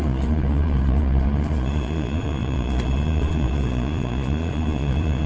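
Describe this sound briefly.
Inside an N700 series 7000-series Shinkansen as it moves off and runs.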